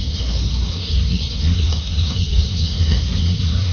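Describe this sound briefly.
Steady high, even chirring of an insect chorus in the grass.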